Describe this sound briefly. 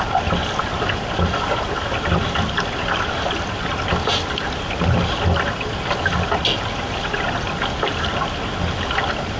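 Racing canoe underway under paddle.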